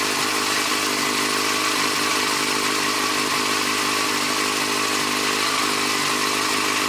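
A 2008 Yamaha FZ6S Fazer's 600 cc inline-four engine idling steadily, freshly refilled with oil, with oil pressure up.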